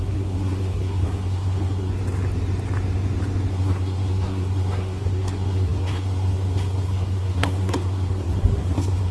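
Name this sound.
diesel engine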